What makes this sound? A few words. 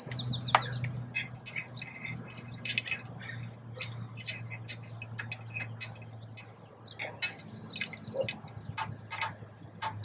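birds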